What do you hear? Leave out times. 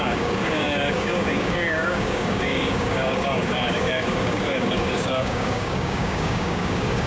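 Steady cockpit hum of an Airbus A300-600 running on its APU, with air-conditioning airflow, before either engine is started. Faint voices come and go over the hum.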